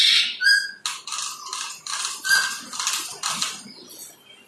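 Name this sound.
lory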